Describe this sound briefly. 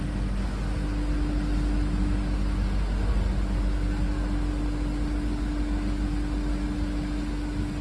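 Canal lock working: a steady low rumble of water moving through the lock under a mechanical hum.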